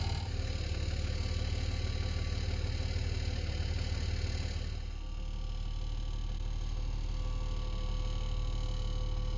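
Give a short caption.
An engine running steadily at idle.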